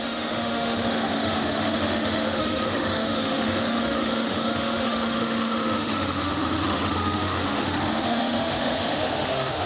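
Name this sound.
truck engine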